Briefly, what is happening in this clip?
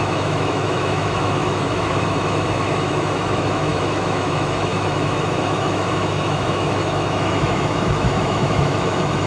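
Hot-air rework station blowing steadily while a BIOS chip is desoldered from a laptop motherboard: an even rushing noise with a faint hum in it.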